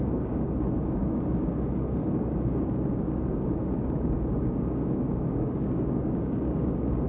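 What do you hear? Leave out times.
Steady, loud engine drone and rushing noise of a vehicle in motion, heard from inside it.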